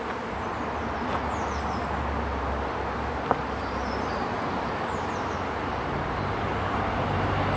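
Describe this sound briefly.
A swarm of honeybees in flight: a steady, dense buzz of many bees at once.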